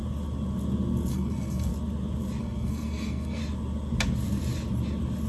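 Steady low hum, with two faint clicks, one about four seconds in and one near the end.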